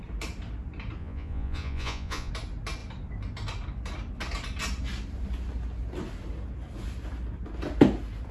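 Irregular small clicks and scrapes of bolts being unscrewed from beneath the seat of a maple wood campaign chair while the chair is handled, with a sharper knock about seven and a half seconds in.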